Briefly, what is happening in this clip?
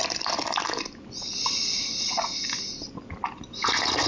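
A taster aerating a mouthful of wine: quiet slurps of air drawn through the wine and swished around the mouth.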